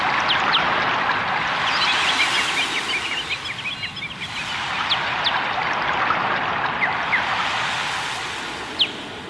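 Outdoor night ambience: a steady rushing hiss that swells and fades, dotted with many short high chirps, thickest about two and a half seconds in.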